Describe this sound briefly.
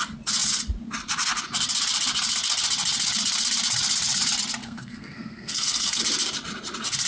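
Felt tip of a Touch Coco marker rubbing on colouring-book paper.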